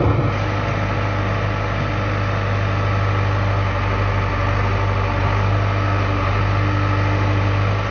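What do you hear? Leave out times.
A JCB 3DX backhoe loader's diesel engine running steadily while the backhoe arm digs soil.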